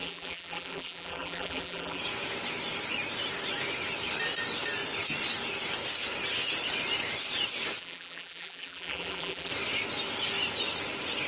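Hands rolling small balls of soft crumbled-biscuit and hazelnut-cream dough between the palms, making light rubbing and crackly, sticky touches, busiest about two-thirds of the way through.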